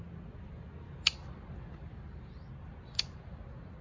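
Pruning scissors snipping small branches off a bonsai tree: two sharp snips, about a second in and again about two seconds later, over a low steady background hum.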